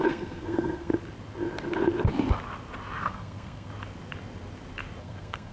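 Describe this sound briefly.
Handling sounds from a Samsung Galaxy Tab 3 7.0 tablet as a SIM card is fitted into its side slot.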